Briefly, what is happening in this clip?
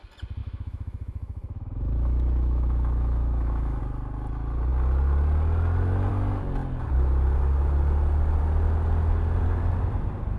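A motorcycle engine running.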